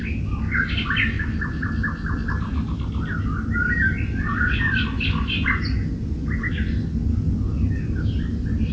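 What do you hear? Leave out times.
A songbird sings long, rapid chattering phrases of quickly repeated notes with short pauses between them, over a low steady rumble.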